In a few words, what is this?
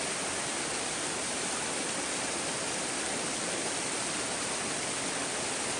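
creek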